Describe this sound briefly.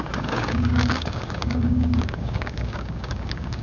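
Campfire crackling with sharp pops, while sausages are laid on a wire grill rack over it, with two bursts of crinkling handling noise and a few short low hums.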